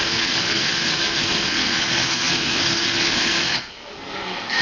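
Cordless drill running steadily as it bores a pilot hole with a very small bit. It stops suddenly about four seconds in and starts up again just before the end.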